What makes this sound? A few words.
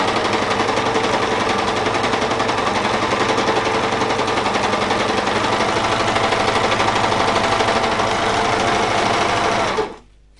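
overlock machine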